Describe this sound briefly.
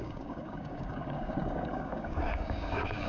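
Underwater noise picked up through a camera housing on a scuba dive.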